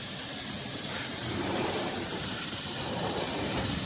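Gas-and-oxygen burner flames of an ampoule sealing machine jetting with a steady hiss, the gas pressure turned up high.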